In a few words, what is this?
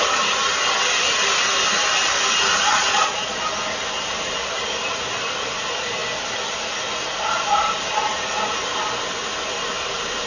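hair dryer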